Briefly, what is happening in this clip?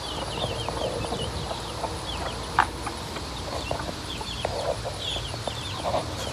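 Baby chicks peeping: many short, high cheeps, each falling in pitch, repeated throughout.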